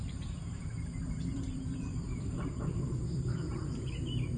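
Outdoor forest ambience: a steady low rumble with a faint insect drone and a few brief bird chirps near the middle.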